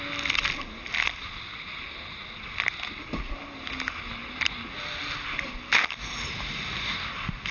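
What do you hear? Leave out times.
Yamaha jet ski running through choppy sea: a steady rush of engine, water and wind, broken by irregular sharp hits as the hull slaps the waves and spray strikes.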